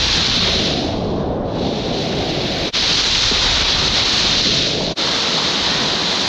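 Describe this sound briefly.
Whitewater river rapids rushing and churning, a loud steady roar of water.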